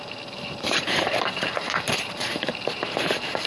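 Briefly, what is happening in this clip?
Paper and card packaging handled by hand: irregular rustling, crinkling and sharp clicks as an instruction booklet and a card box insert are worked and a small white plastic adapter is taken out.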